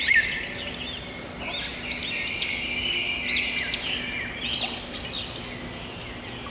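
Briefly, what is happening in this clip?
Birds chirping and twittering in repeated bursts, with fast rattling trills, over a faint steady hum.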